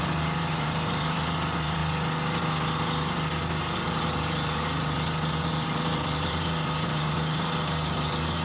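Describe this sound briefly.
Outrigger boat's engine running steadily under way, a constant low drone mixed with the rush of water and wind.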